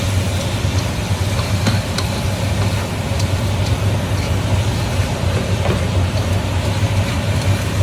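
Wild boar meat sizzling in a hot wok as it is stir-fried with wooden chopsticks, with a few faint taps of the chopsticks against the pan over a steady low hum.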